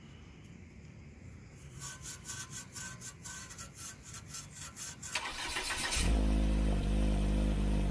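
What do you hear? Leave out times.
Fingers tapping on a Volvo's chrome exhaust tip, two runs of rapid light metallic taps with a faint ring, testing whether the JB-Welded tip now holds tight.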